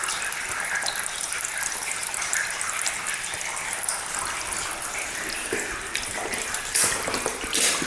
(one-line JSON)
{"title": "Audun-le-Tiche, France - Magéry stairs", "date": "2016-08-20 09:50:00", "description": "The Magéry staircase is a very exhausting stairway descending into the deep mine. This stairway was used by russian prisoners during the World War II, under the german constraint. Russian prisoners, essentially women, were descending into the mine, in aim to work there. It was extremely difficult for them. This recording is when I climb the stairs.", "latitude": "49.47", "longitude": "5.96", "altitude": "333", "timezone": "Europe/Paris"}